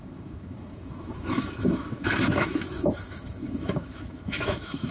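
A picture book being handled and put down: a few short paper rustles and light taps, the loudest about two and a half seconds in, after a second and a half of near silence.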